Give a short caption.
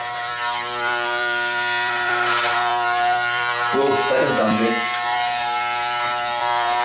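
Corded electric hair clippers running with a steady buzz, cutting the hair on a man's head, their tone dipping briefly now and then as the blades bite into hair.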